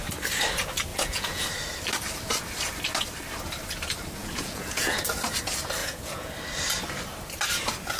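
Metal pots, plates and utensils clinking and scraping against each other, with irregular sharp knocks and clinks.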